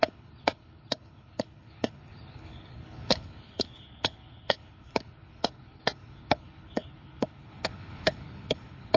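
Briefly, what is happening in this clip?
Wooden pestle pounding red chili into paste in a wooden mortar.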